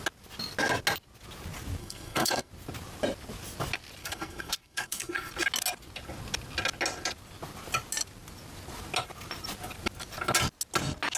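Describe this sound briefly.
Hand tools clinking and clanking against the metal of a Mazda Miata's front steering and suspension parts as they are fitted.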